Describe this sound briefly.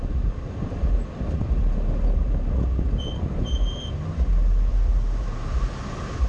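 An off-road vehicle driving on a dirt track, its engine running under heavy wind buffeting on the microphone.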